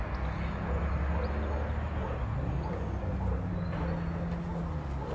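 Steady low rumble with a faint hum running under it, unchanging throughout.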